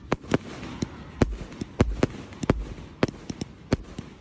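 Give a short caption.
Aerial fireworks display: a rapid string of sharp bangs from bursting shells, dozens of reports in quick succession.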